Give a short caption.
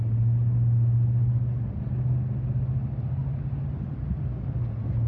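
Cars and pickup trucks driving across a railroad grade crossing, with a steady low engine hum from the nearest vehicle.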